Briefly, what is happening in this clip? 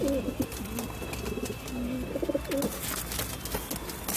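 Many racing pigeons cooing together, packed in the crates of a pigeon transport truck, a continuous overlapping chorus of low coos.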